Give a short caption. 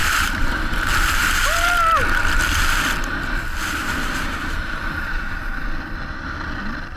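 Wind buffeting an action-camera microphone and skis scraping over icy snow during a fast run.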